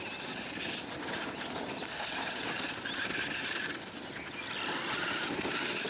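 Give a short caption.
Traxxas 1/16 Summit RC truck's brushed electric motor whining as it drives over a dirt track, with tyre and gear noise.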